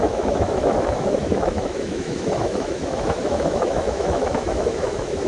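Surf on a sandy beach: small waves breaking and washing up the shore, heard as a steady rush of noise with a low rumble underneath.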